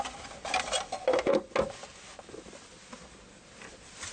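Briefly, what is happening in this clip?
Plastic junction box and metal power-supply unit handled and pressed into place: irregular knocks, clicks and rattles of plastic and metal.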